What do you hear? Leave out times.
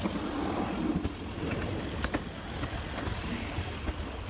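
Narrow-gauge railway train running along the track: a steady low rumble with scattered sharp clicks of the wheels over the rails.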